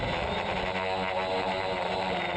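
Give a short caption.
Tricopter's three electric motors and propellers running in flight, heard from a camera on the frame: a loud, steady buzzing whine whose pitch wavers up and down as the throttle changes.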